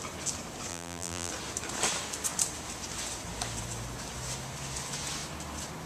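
Irregular sharp ticks and taps of a dog's claws and footsteps on a bare concrete floor, most of them around one and a half seconds in. A low steady hum comes in a little past halfway.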